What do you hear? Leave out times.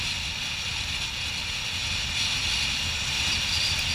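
Motorbike pulling away from a standstill and accelerating.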